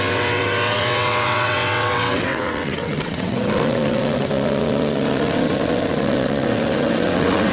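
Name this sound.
motorcycle engine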